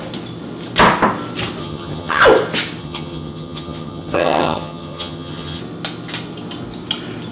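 Kitchenware being handled: pans and dishes clattering, with three loud clanks about a half, two, and four seconds in, and lighter knocks between.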